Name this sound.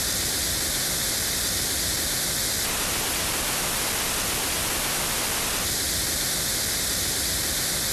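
pink noise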